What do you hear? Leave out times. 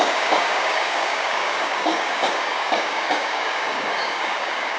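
Class 66 diesel freight locomotive hauling a rake of empty stone wagons past at low speed, with a steady rolling rumble and repeated sharp wheel clicks, often in pairs, as the wheels cross the rail joints and points.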